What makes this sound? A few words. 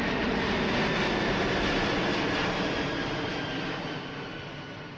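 ambient noise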